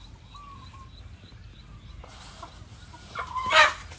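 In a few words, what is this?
rooster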